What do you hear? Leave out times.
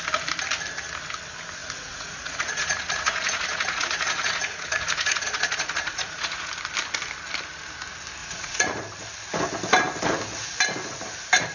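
Onion and spice masala frying in hot oil in a metal pot, with a steady crackling sizzle.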